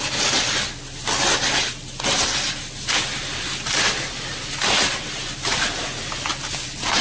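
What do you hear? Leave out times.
Hands crushing, squeezing and raking sand-cement mix in a plastic tub, the mix going from dry powder to damp gritty clumps.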